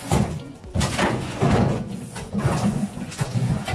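Cardboard carton of a wall-hung toilet frame being handled and pulled open: a run of irregular scrapes, rustles and dull knocks as the flaps are folded back.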